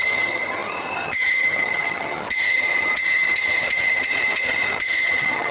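Wooden clappers (hyoshigi) struck in a series of sharp, ringing clacks. The strikes come over a second apart at first and then faster and faster toward the end, the usual lead-in before a sumo jinku is sung.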